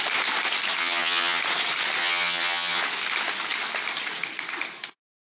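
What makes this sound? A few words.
audience applause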